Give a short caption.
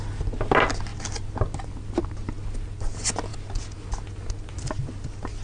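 Scattered soft clicks, taps and paper rustles of craft materials being handled.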